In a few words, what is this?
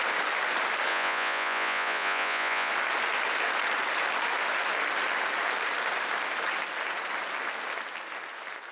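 audience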